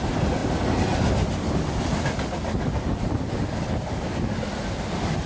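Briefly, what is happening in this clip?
Freight cars of a long CSX mixed freight train, including boxcars, tank cars and covered hoppers, rolling past close by: a loud, steady rumble and clatter of steel wheels on the rails.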